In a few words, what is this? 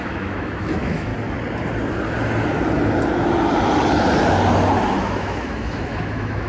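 car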